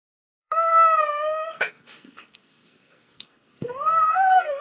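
Siberian husky vocalizing: a steady whining call of about a second, then after a pause a longer wavering howl-like 'talk' that rises and falls in pitch. The dog is begging for more food, as the owner takes it.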